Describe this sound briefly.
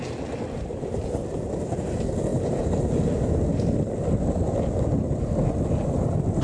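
Steady low rumble of wheels rolling on asphalt, mixed with wind on the microphone, while moving along a street beside a mountain bike.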